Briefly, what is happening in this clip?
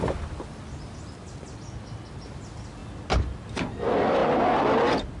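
Car sounds.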